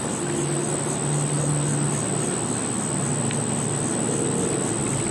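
Steady background drone: a low hum that wavers slightly in pitch, under a constant high-pitched whine and an even hiss, with a faint tick about three seconds in.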